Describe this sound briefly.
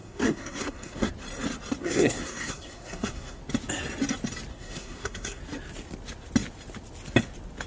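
Gloved hands scraping and brushing loose soil and grit across patio slabs: faint scuffs and scrapes with a few short sharp knocks.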